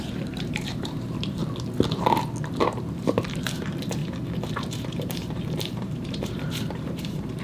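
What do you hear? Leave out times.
A corgi gnawing and chewing on a raw meaty bone: irregular scraping, clicking and crunching of teeth on bone and meat.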